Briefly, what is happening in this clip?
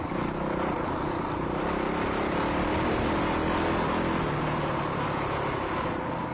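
Dirt bike engine running under load close to the microphone, its pitch rising and falling with the throttle over a constant rushing noise.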